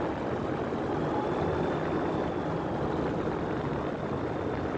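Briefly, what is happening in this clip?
Rotax 912 four-cylinder engine and pusher propeller of an open-cockpit microlight running steadily in cruise flight, mixed with wind rushing through the open frame.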